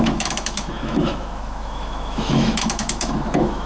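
Wrench ratchet head clicking in two quick runs of clicks, each followed by a knock, as the bolts of an MGB front lever arm damper are tightened.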